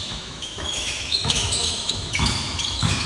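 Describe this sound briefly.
Basketball game play on a gym court: sneakers giving many short, high squeaks on the floor.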